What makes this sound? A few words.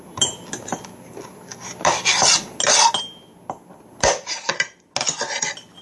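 cutlery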